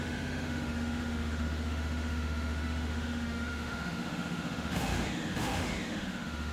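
Honda CRF1100L Africa Twin's 1084 cc parallel-twin engine idling steadily just after being started, with two brief blips of the throttle about four and a half seconds in.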